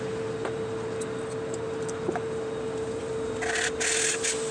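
A valve being hand-lapped into a Malibu engine's cylinder head: a suction-cup lapping stick spun between the palms grinds the valve against its seat with lapping compound to form the sealing surface. There are two light taps early on, then gritty scraping strokes about three and a half seconds in, over a steady hum.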